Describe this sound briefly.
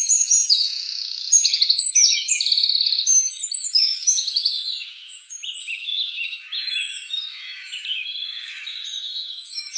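A dense chorus of small birds chirping and trilling at once: many short, high calls overlap throughout, rising and falling in loudness.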